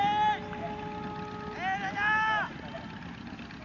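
High-pitched shouted calls from a person's voice, each one rising and falling, about two seconds apart, with a steady held tone between the first two. Wind noise on the microphone runs underneath.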